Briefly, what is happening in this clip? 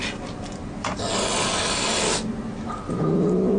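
Domestic cat growling while it eats from an opened can of food.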